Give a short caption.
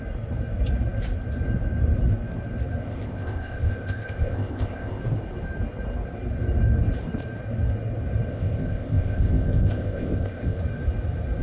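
Steady mechanical drone of a ship's engines and machinery.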